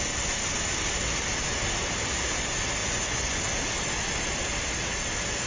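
A woman's long, steady 'sssss' hiss on one slow exhalation: the lung sound of the Taoist Six Healing Sounds. It fades gently near the end.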